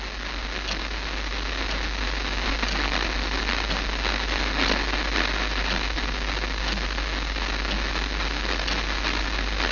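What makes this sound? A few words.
television static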